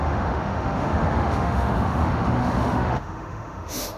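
A steady rushing outdoor background noise that cuts off abruptly about three seconds in.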